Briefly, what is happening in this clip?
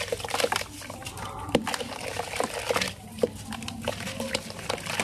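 Lumps of pure cement crumbled and crushed by hand over a tub of water: gritty crunching with many small sharp cracks as the lumps break, and crumbs and powder falling into the water.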